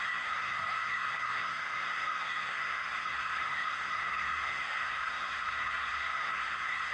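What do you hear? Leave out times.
Sound decoder in an HO-scale SD45T-2 model locomotive playing a steady diesel idle through its small speaker. Short bursts of air hiss break in.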